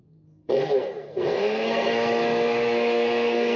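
Nutribullet personal blender's motor starting up with an empty cup, about half a second in. It speeds up, sags briefly, then spins up again and runs steadily at one pitch: a first test run to see if it works.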